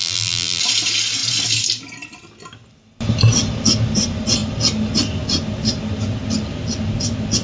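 Sink tap running for a couple of seconds. Then, after a short gap, a Yuma double-edge safety razor with a Shark blade scrapes through beard stubble in short repeated strokes, about three a second.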